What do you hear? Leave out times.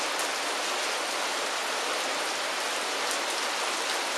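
Heavy thunderstorm rain falling steadily, with the sharp ticks of single drops striking close by.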